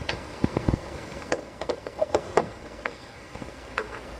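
A 7/16-inch wrench tightening the bolt of a windshield mounting clamp on the roll bar: irregular light metal clicks and knocks, most of them in the first three seconds, with one more near the end.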